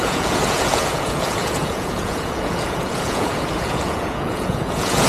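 Shoreline ambience: a steady rush of wind and small waves at the water's edge. About four and a half seconds in it swells briefly into a louder, hissing rush.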